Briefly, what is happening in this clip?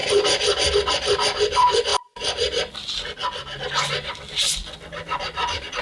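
Serrated wire of a cake leveler sawing back and forth through a sponge cake, slicing it into thin layers: quick, even rasping strokes with a few brief pauses.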